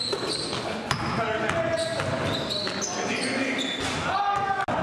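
A basketball being dribbled on a gym floor, with players' voices and shouts echoing around the hall.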